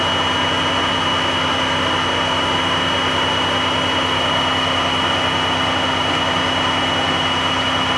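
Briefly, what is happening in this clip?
Anet A8 3D printer running while it prints a small test square: a steady hum from its cooling fans.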